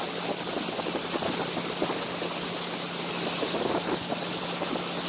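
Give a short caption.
Small river boat's motor running steadily while under way, a constant hum with no change in speed.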